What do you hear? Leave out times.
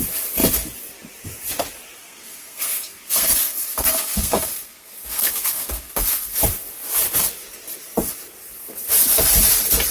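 Two kittens play-wrestling, their claws scratching and scuffling on a foam board in irregular bursts.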